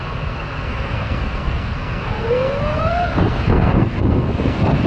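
Steady rushing water noise of a swimming pool, with a high voice squealing upward about halfway through, a few splashes, then a long, high whoop near the end.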